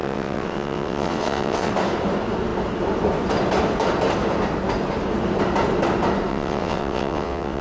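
Subway train passing through a station: a steady rumble with the wheels clacking over rail joints in quick pairs, about every two seconds.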